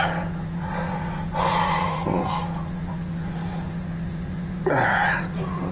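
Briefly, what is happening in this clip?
A man's pained vocal outbursts from the burn of a very hot sauce.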